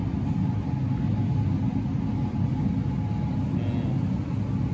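Steady low rumble with a faint hum: the background machinery noise of a large store's interior.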